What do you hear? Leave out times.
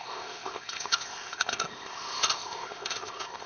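Hand ratchet clicking in quick runs and metal tools clinking, with a few sharp knocks, while the exhaust fastenings on a motorcycle are worked.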